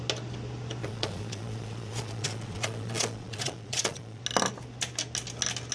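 Irregular metallic clicks and taps from a screwdriver working a screw out of a steel equipment panel. They come quicker in the second half, with one louder knock about four seconds in. A steady low hum runs underneath.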